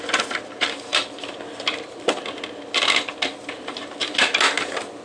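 Plastic CD jewel case being handled and opened: a series of light clicks and clacks, a cluster of them about two and a half seconds in, and two sharper snaps near the end.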